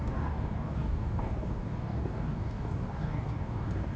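Walking footsteps on a concrete sidewalk over a steady low rumble, with a few faint short bird chirps scattered throughout.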